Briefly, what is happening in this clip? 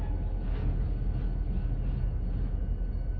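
Freight train of covered hopper cars rolling slowly past: a steady low rumble of steel wheels on the rails, with a few faint clicks.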